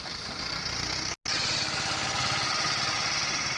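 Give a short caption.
Mahindra Arjun Ultra-1 555 DI tractor's diesel engine running steadily as it pulls a loaded trailer, a fast even beat of firing pulses.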